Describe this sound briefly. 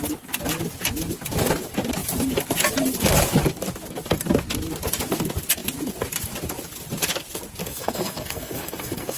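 Young racing pigeons cooing in a loft.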